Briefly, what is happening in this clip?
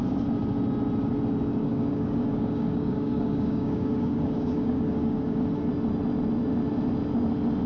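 MAN NG 323 articulated city bus with its six-cylinder diesel, under way at a fairly even speed: a steady engine and drivetrain hum with a constant whine.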